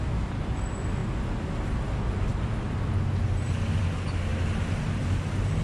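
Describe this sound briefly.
Street traffic: a steady low rumble of passing vehicles.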